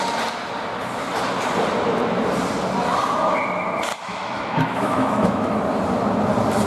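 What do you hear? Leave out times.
Ice hockey game in play.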